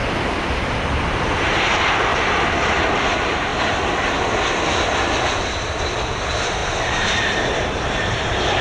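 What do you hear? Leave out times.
Airbus A321-200 jet engines running loud on the landing rollout just after touchdown: a heavy rushing noise with a high whine that comes and goes.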